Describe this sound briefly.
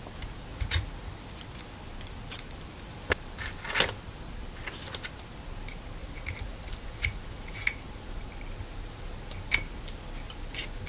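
Small metal clicks and ticks as tweezers set spur gears into a model radial engine's ring gear, metal tapping on metal. The clicks come singly and irregularly.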